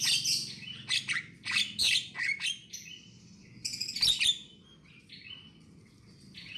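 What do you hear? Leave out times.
Javan myna (jalak kebo) lure-call recording.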